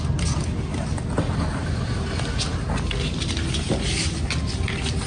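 Puppies moving about in and against a cardboard box, their paws and claws making scattered light scratches and taps on the cardboard and tile.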